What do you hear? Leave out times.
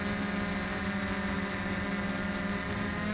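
DJI F550 hexacopter's six brushless motors and propellers whirring in flight, heard up close from a camera on the frame.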